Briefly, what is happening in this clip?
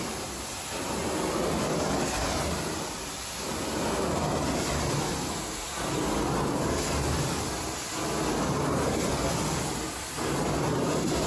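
Carpet-cleaning machine worked over carpet in back-and-forth strokes.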